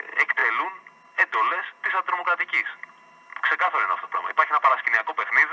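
Speech only: a man talking over a telephone line, heard through a radio broadcast, with short pauses between phrases.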